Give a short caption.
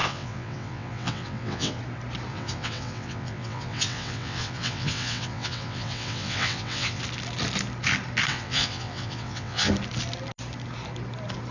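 Hands handling a padded kraft bubble mailer: paper crinkling and rustling.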